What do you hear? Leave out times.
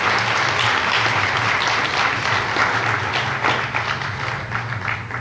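Audience applauding after an award is announced.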